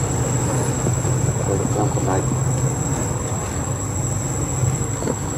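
Insects making a faint, steady, high-pitched trill over an otherwise near-silent background, with faint distant voices twice.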